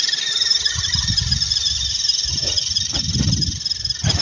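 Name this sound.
RC car motor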